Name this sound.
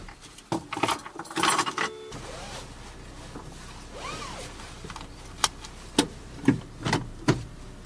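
car door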